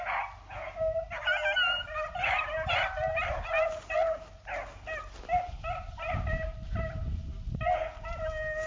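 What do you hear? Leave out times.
A pack of beagles baying and bawling continuously, several voices overlapping, some long drawn-out howls and some short chop barks: the hounds running a cottontail rabbit's trail.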